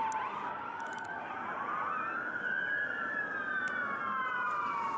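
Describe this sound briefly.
Emergency vehicle sirens.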